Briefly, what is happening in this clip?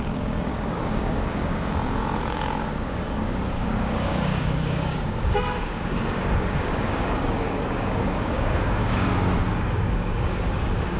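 Street traffic: a motor vehicle's engine passes close by.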